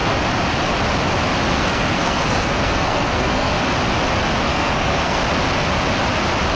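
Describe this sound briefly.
Floodwater discharging from a dam's spillway and plunging into the river below: a loud, steady, unbroken rushing noise.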